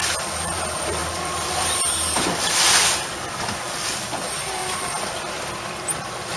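Outboard-powered fishing boat running at trolling speed: a low, steady engine hum under wind on the microphone and water rushing past the hull, with a few louder surges of rushing noise.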